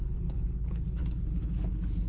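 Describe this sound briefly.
Off-road 4x4 driving slowly over a rough forest trail: the engine runs as a steady low rumble, with frequent knocks and rattles from the body and suspension.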